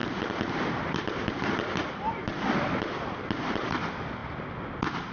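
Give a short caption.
The U31415 Triplex, a 288-shot firework cake, firing continuously.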